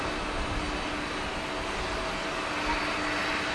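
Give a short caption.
Boeing 747-400 jet engines running at taxi power as the airliner taxis. The noise is steady, with a low steady tone running through it.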